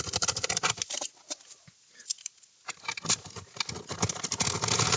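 Hand screwdriver driving screws into a turntable's plastic platter assembly: rapid small clicks and scraping in two spells, with a quiet pause between them.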